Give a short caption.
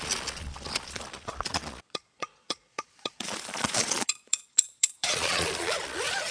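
Naturehike Opalus 3 tent's nylon fly rustling and crinkling as it is handled.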